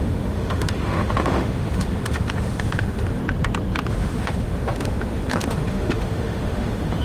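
Steady low rumble of a passing Union Pacific freight train's cars, with a scatter of sharp, irregular clicks and knocks over it.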